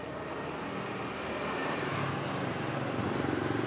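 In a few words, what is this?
traffic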